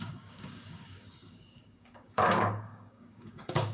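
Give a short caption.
Parts of an Arno fan's motor and plastic housing knocking and clattering against a table as it is taken apart.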